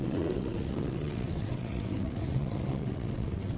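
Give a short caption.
Many vintage hot rod engines idling together on the sand.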